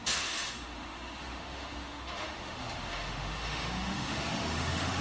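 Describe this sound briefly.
Concrete mixer truck.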